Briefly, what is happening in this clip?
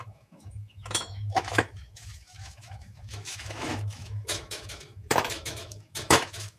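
Paper rustling and being rubbed and pressed by hand on a spray-painted sheet, with a few short hisses of a spray-paint can, over a faint steady low hum.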